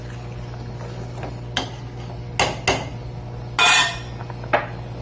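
Stainless-steel ladle clinking against the rim and side of a steel cooking pan, about five sharp clinks between one and a half and four and a half seconds in, the one near three and a half seconds in longer and brighter, like a scrape or tap as the ladle is lifted out. A steady low hum runs underneath.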